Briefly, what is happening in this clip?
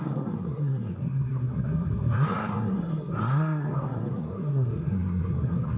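Bentley Continental GT engine and exhaust being revved over and over.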